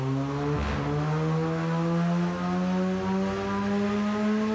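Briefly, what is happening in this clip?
Mazda RX-7 FD's turbocharged twin-rotor rotary engine under load on a chassis dyno. Its revs fall away.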